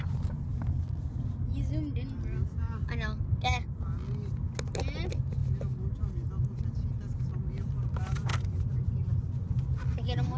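Steady low rumble of a moving car's road and engine noise heard from inside the cabin, with faint voices now and then.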